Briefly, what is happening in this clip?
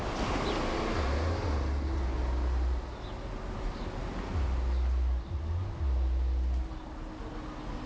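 City street traffic heard from an electric scooter riding along the road, with the microphone on the handlebars. A heavy low rumble comes and goes on the microphone throughout.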